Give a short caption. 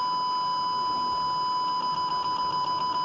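Yupiteru Super Cat radar detector sounding its alert for an MSSS mobile speed camera's radar: a short beep.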